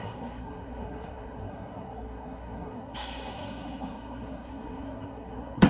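Toilet lid in a Metro-North M7 railcar restroom banging shut onto the seat with one sharp clack near the end, over the steady low rumble of the train. About two and a half seconds in, a hiss starts abruptly and fades away.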